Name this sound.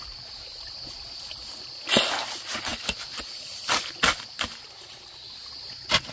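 concrete tamping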